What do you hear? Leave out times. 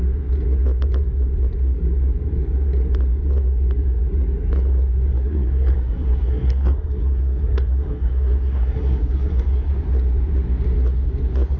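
Steady low rumble of road and wind noise on a handlebar-mounted GoPro on a road bike climbing at about 6 mph, with cars passing and scattered sharp clicks.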